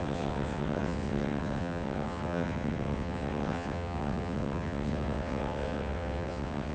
Evening on Paris' hotest day so far in 2022. Temperatures reached 40C much earlier in the year than usual.